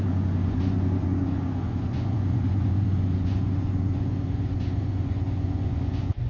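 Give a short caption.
Twin-turbocharged 5.0 Coyote V8 in a 2016 Ford F-150 idling steadily.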